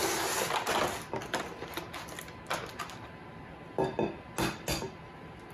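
A short rustle, then scattered sharp clicks and knocks as a clear plastic egg carton is set down and opened. Near the end come two hard knocks close together: an egg being tapped on the rim of a glass mixing bowl to crack it.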